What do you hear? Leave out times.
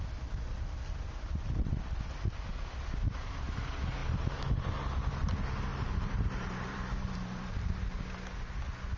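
Wind buffeting the microphone.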